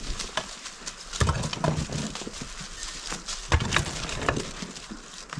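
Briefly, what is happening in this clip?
Shovel blade digging into dry, stony soil, with irregular knocks and scrapes as it strikes earth and stones.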